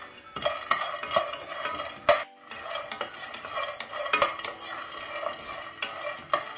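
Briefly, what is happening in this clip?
Peanuts being dry-roasted in a metal pot and stirred with a wooden spoon: the nuts rattle and click against the pot and spoon, a dense run of small ticks with the pot ringing faintly under them.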